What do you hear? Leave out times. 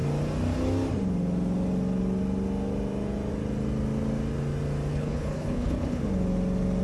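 Ford 302 small-block V8 in a Mercury Cougar accelerating hard through an automatic transmission.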